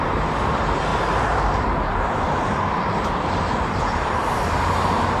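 Steady outdoor city ambience: a continuous wash of traffic noise with no distinct events.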